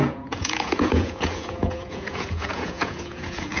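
Small cardboard shipping box being opened by hand, its taped flaps pulled apart with crackling and rustling of cardboard. The sharpest crackles come about a second in, then quieter scattered clicks.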